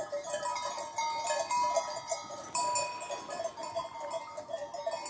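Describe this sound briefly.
Bells worn by a grazing flock of sheep, many ringing at once in a continuous jangle.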